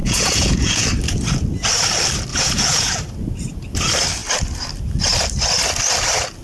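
Wltoys 12428 RC buggy on a 2S battery, its brushed electric motor and drivetrain running in short, irregular throttle bursts as the tyres scrabble over loose dirt and stones. A steady low wind rumble lies on the microphone throughout.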